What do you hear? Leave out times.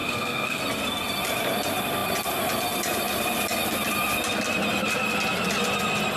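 A John Deere electric ride-on toy tractor driving, its small motor and gears whining steadily, with scattered clicks from the wheels and body.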